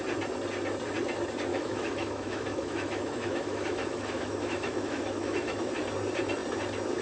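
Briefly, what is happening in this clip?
Dyson washing machine on a spin.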